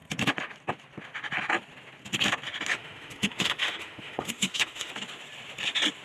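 Kitchen knife cutting a cabbage on a wooden chopping board: an irregular run of short cuts and taps of the blade on the board, sometimes several in quick succession.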